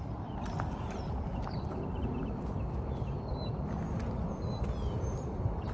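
Outdoor lakeside ambience: a steady low rumble of wind on the microphone, with a few faint, high bird chirps scattered through it.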